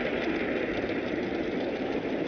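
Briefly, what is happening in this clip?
Small-scale model train running along its track, heard from on board: a steady rolling rumble of wheels on the rails.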